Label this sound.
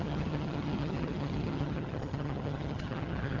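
go-kart engine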